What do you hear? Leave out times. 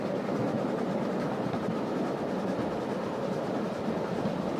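A 1½-inch-scale live steam train on 7½-inch-gauge track, running steadily with its wheels clicking over the rail joints.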